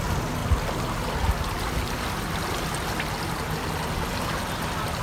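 Steady wash of harbour water lapping along the quay, with a low rumble underneath.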